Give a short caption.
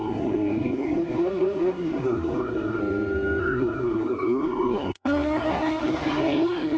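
Police siren wailing in slow rising-and-falling sweeps.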